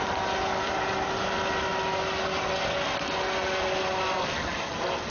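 RC speedboat's 775 brushed electric motor and stock propeller running at speed, a steady whine that cuts off about four seconds in. A few light knocks follow near the end.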